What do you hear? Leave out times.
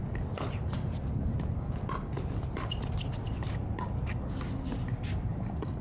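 A pickleball rally.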